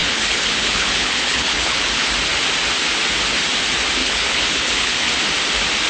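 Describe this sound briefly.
Water pouring over a low concrete dam spillway and splashing into the pool below: a steady, unbroken rush of falling water.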